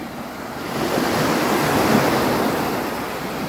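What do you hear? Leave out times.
Small sea waves breaking and washing up a sandy beach.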